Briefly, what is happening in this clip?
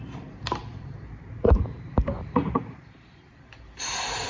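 Utility knife scraping and slicing through a Hot Wheels blister card, cardboard and plastic blister crinkling as it is cut and pulled apart. Scattered sharp clicks and knocks run through it.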